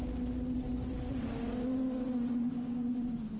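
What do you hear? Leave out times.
Quadcopter drone's propellers and motors whirring steadily as heard from its onboard camera, a single hum whose pitch dips and rises slightly as the drone manoeuvres, with a few brief rushes of noise.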